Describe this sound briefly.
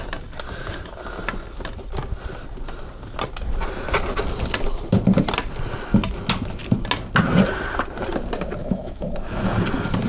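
Hands rummaging through a bundle of LAN cables and their plastic plugs: irregular clicks, knocks and rustling, with a few heavier thumps.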